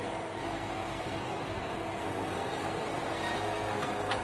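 Large band sawmill running with a steady mechanical hum made of several tones, joined about four seconds in by a quick run of sharp knocks and clatter.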